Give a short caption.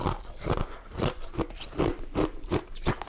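Crunching and chewing of white, snow-like frosty ice close to the microphone: a steady run of crisp crunches from repeated bites and chews.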